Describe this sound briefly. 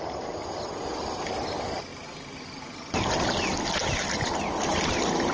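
Water lapping and splashing around a small boat on a river.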